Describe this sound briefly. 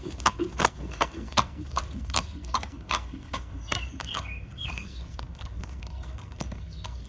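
Horse's hooves clip-clopping on asphalt as it is led at a walk in hand, with steady hoofbeats.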